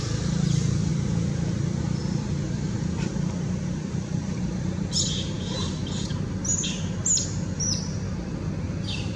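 Steady low rumble, like distant traffic, with short high chirps coming in quick clusters from about five seconds in.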